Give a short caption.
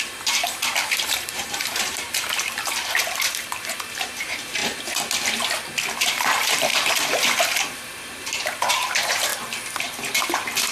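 Border collie puppy pawing and splashing at the water in a stainless steel bowl: irregular splashes and slaps of water.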